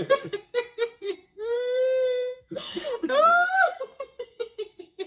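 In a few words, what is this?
laughter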